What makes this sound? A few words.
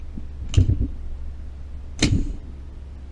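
rifle handling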